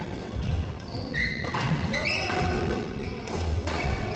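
Badminton rally: racket strings hitting a shuttlecock several times, sharp knocks, with short high squeaks of shoes on the court mat and players' footsteps.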